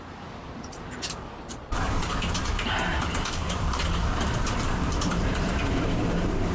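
Typing on a MacBook laptop keyboard: a quick, irregular run of key clicks that starts suddenly about two seconds in, over a low steady hum.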